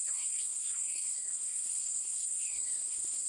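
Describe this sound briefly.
Wild bush ambience: a dense chorus of chirping calls over a steady high insect drone.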